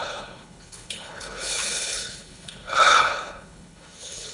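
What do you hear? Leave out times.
A man breathing hard through his mouth, four heavy breaths, the third the loudest, from the burn of extra-spicy ramen.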